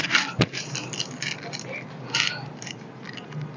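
Clothing being handled: cloth rustling and scraping in short bursts, with a sharp click about half a second in.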